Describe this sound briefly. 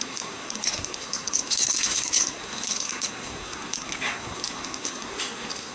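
Small metal split rings and bottle caps clinking and rattling as they are handled and worked with split-ring pliers: a scatter of light metallic clicks and tinkles.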